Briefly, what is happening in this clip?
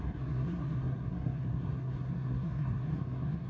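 Claas Dominator 208 combine harvester's diesel engine running steadily at working revs while it harvests sunflowers, a constant loud drone with a low hum.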